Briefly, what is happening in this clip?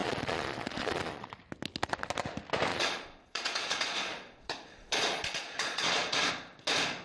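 Rapid gunfire from several assault rifles: automatic bursts and quick single shots that run almost without a break, with a few short pauses.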